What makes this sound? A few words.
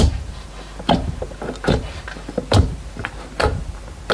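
slime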